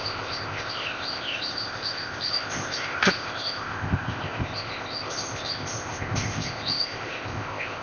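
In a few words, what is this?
birds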